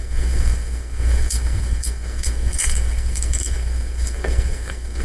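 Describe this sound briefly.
Brass Peace-branded lighter being handled.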